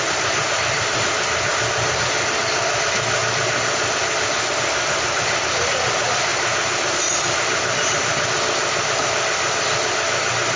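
Steady machine noise, a low hum under an even hiss, continuing without a break.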